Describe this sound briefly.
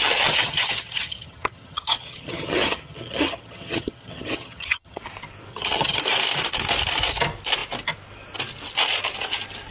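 Built-up freezer frost being scraped away, a run of crunchy, gritty scraping strokes.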